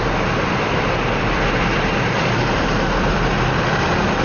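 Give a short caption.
Steady outdoor background noise: a low hum under an even hiss, with no distinct events.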